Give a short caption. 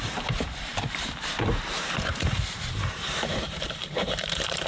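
Rustling and crinkling of packaging and clothing as things are handled, with scattered small clicks and crackles.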